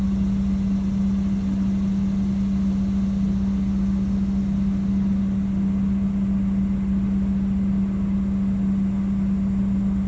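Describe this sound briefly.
Steady machine hum holding one low pitch.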